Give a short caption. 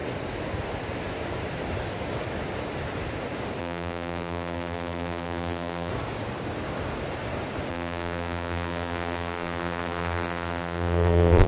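Steady rushing of the Sutlej river's flowing water.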